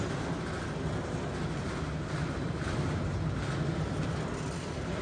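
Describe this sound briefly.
Norfolk Southern freight train's empty flatcars rolling past on the rails: a steady rumble and rattle of steel wheels and car bodies.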